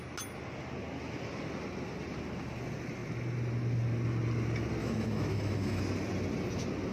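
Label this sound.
pliers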